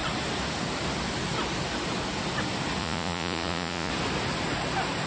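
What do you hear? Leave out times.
Brandywine Falls and the white-water rapids below it rushing steadily.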